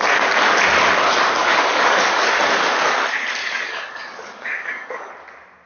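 An audience applauding in a hall, clapping that holds steady for about three seconds, then thins out and dies away.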